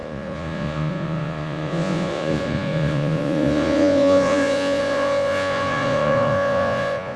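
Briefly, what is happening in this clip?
McLaren-Mercedes Formula 1 car's V10 engine at high revs, pitch rising and falling with throttle and gear changes.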